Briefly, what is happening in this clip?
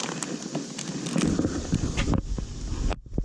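Scuffing, clicks and knocks of close handling as a bluegill is held and lowered into the water at a gravel shoreline, over a low rumble of microphone handling noise.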